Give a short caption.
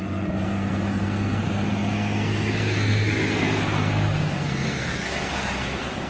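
Heavy trucks driving past close by, one after another.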